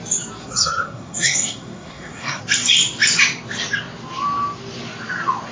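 Baby macaque giving short high squeaks and chirps, with a louder cluster of squeals about two and a half seconds in and a harsh cry near the end, as its mother grabs and pulls at it.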